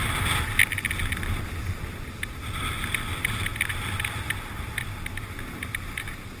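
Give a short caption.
Dog sled runners sliding over packed snow.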